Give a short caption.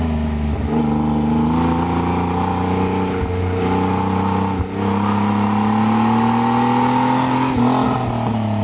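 1988 Pontiac Fiero Formula's 2.8-litre V6 heard from beside the rear licence plate, revving up and falling off again and again through an autocross run.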